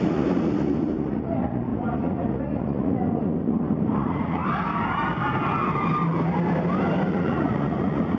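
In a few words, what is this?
roller coaster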